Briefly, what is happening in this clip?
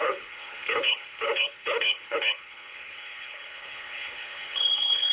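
A cordless phone's voice-scrambled transmission heard through a scanner's speaker, with a steady hiss. A number is dialed in a quick series of about eight short keypad beeps.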